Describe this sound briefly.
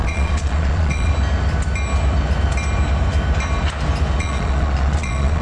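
EMD SD70ACE diesel-electric locomotive, a Union Pacific heritage unit, rolling slowly past with its 16-cylinder two-stroke diesel engine rumbling.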